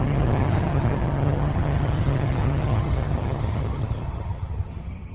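City street traffic noise, a steady low rumble, fading out over the last two or three seconds.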